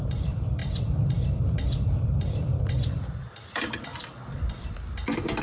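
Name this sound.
skewers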